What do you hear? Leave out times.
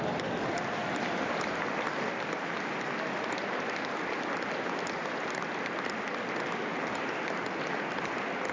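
Sustained applause from a full parliamentary chamber, many people clapping at a steady level.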